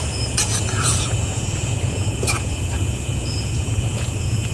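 Metal spoon clinking and scraping against a stainless skillet while stirring a stir-fry: a few sharp clicks in the first second and one more about two and a half seconds in. Crickets chirring steadily in the background.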